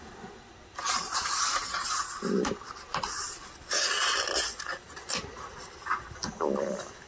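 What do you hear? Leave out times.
Pages of a paper instruction booklet being turned and handled: faint, intermittent paper rustles, about six spread out, with a few small clicks.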